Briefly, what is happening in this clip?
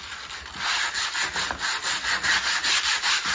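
Soft wire brush scrubbed back and forth over the head of a 1950s fireman's axe to clean off rust, a fast run of rasping strokes with a few short pauses.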